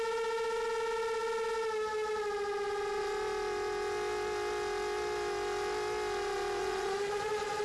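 Brushless motors and propellers of a Mini 250 FPV quadcopter, heard from its onboard camera, whining steadily as it flies. The pitch drops slightly about one and a half seconds in as the throttle eases and climbs again near the end.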